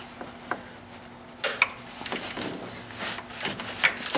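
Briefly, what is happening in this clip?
Hand ratchet with an E14 socket working the central bolt of a BMW N52 serpentine-belt tensioner.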